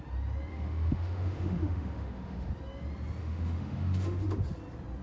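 A motor vehicle's engine running with a low drone that builds just after the start and dies away near the end.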